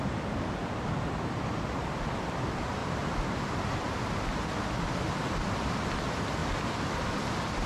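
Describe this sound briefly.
Steady rush of a swollen mountain river running high and fast over rapids.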